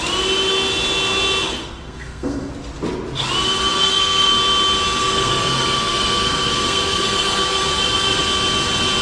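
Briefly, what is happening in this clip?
Power drill boring a hole in the stainless steel spreader body, a steady whine under load.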